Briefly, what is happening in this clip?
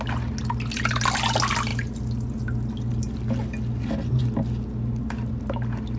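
Hands packing wet, brine-soaked pickled mustard green leaves into a glass jar: scattered wet clicks and drips.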